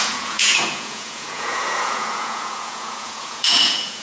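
Wooden cupping cups clacking sharply three times as they are handled and set down during fire cupping; the last click, near the end, is the loudest.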